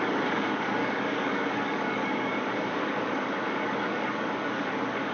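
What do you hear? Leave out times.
Metal lathe running with a four-jaw chuck spinning, taking a cut on a metal sleeve to bring it down to a press-fit size.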